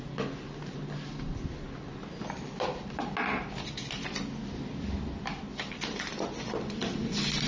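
Cardboard smartphone box being opened by hand: small clicks and scrapes of the box, with the loudest scrape about three seconds in as the lid comes off, then paper rustling near the end as a paper insert is pulled out.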